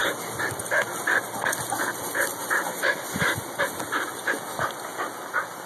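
A dog panting close by in quick, even breaths, about three a second, with a single sharp click about one and a half seconds in.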